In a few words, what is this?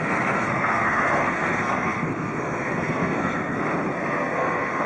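jet engine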